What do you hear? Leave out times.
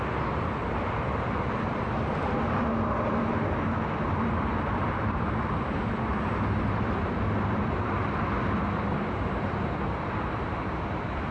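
Steady highway traffic noise from cars and trucks.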